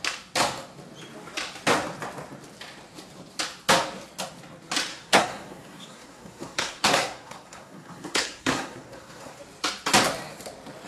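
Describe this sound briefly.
Skateboards cracking and slapping on a hard indoor floor during flatground flip tricks.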